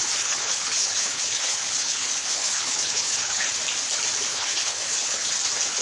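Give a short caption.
Steady rain falling and pattering on wet ground and tiles.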